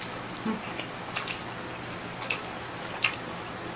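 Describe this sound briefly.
Close-up eating sounds from octopus and shrimp eaten by hand.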